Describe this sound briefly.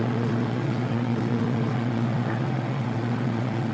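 Electric spiral dough mixer running steadily, its motor humming as the hook kneads pizza dough in the turning stainless bowl.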